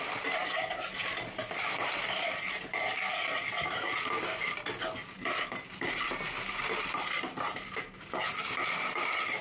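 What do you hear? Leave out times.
A steel spoon stirring puffed lotus seeds (phool makhana) through hot jaggery caramel in a non-stick kadai, scraping and clinking against the pan, with a light sizzle.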